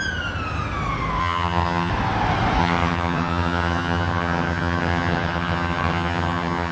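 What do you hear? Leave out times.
A police car siren on a slow wail.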